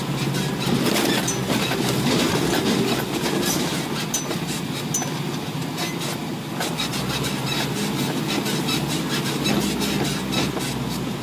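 Isuzu NPR 350 4WD truck's diesel engine running steadily under way, with the cab and body rattling, knocking and squeaking over uneven track. The loudest knock comes about a second in, with smaller ones later.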